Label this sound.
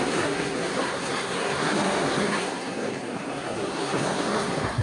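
waves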